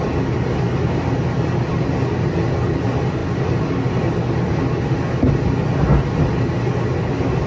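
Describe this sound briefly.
Steady low mechanical hum and rumble.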